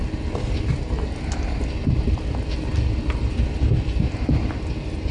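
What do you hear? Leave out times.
Spatula stirring a pot of dakdoritang (spicy braised chicken with potatoes), with irregular knocks and clicks as it moves the pieces and strikes the pot.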